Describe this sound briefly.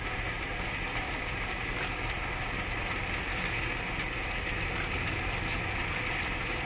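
DD14 diesel rotary snow-plough locomotive working through deep snow, its engine and rotary blower making a steady rumble with a faint constant whine. It grows slowly louder as the machine comes closer.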